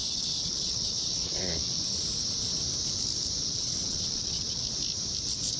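Cicadas singing in a steady, high-pitched, unbroken chorus.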